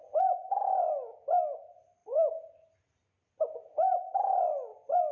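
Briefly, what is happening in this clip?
Spotted dove cooing: four phrases, each of about six quick coos that rise and fall in pitch, with short pauses between phrases.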